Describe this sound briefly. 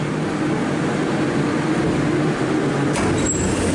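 Interior of a Siemens VAL 208 driverless metro car standing at a station.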